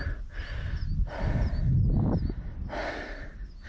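A runner's heavy breathing: a run of quick, hard breaths in and out, with one heavier, deeper breath about two seconds in. He is out of breath from running an ultramarathon over hilly moorland.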